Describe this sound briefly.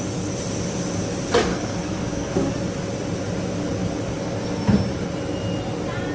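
Vintage red electric suburban train at the platform.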